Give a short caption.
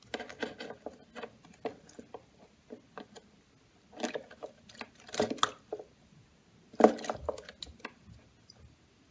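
Masked lovebird splashing in a small plastic bird bath, fluttering its wings in the water in about six short bouts of rapid splashes with quiet pauses between.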